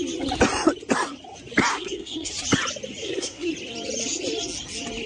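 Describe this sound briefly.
Domestic pigeons cooing, several birds at once with their calls overlapping throughout.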